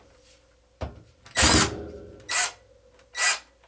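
Power drill run in four short bursts, the second, about one and a half seconds in, the loudest, as screws are worked out of a wire shelf's wall supports.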